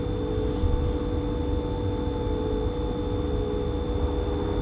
Berlin Wall of Sound, Factory Oderstr-Teltow 080909
Teltow, Germany